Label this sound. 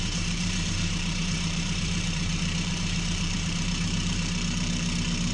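diesel engine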